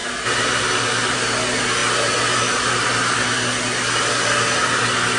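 Pattern Beauty hair dryer blowing steadily: a rush of air with a steady motor hum under it. It gets louder about half a second in and stays so.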